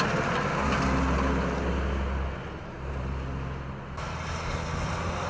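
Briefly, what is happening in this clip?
Snow plows working a snow-covered road.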